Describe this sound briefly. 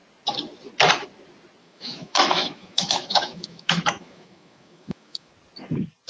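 Typing on a computer keyboard.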